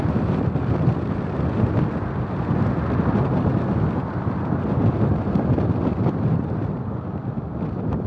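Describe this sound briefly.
Wind buffeting the microphone of a roof-mounted camera on a moving camper van, a heavy steady rumble mixed with road and tyre noise.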